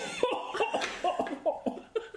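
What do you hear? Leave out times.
People slurping and chewing spicy Korean fire noodles, with repeated coughs and hard breathing as the heat of the noodles catches them.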